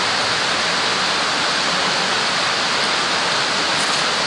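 Steady rushing of a stream flowing over rocks.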